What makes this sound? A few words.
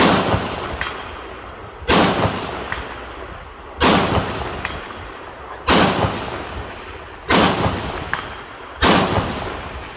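rifle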